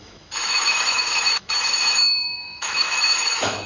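Electric doorbell ringing in three bursts, the first two close together and the third after a short pause.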